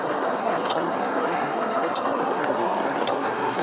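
Steady road and engine noise inside a moving van's cab, a loud, even rush with a few faint ticks.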